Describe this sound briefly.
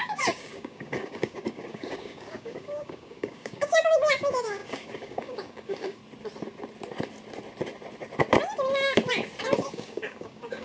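A cardboard shipping box is being opened by hand, its top and flaps handled with scattered rustles and scrapes.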